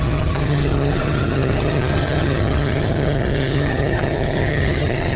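A motor vehicle running close by: a steady low rumble with a few faint clicks.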